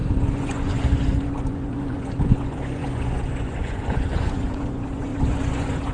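Steady low motor hum, with wind rumbling on the microphone.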